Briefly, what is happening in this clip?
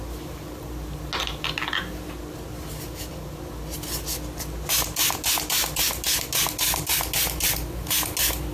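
Hand rubbing and patting against the skin of the face close to the microphone.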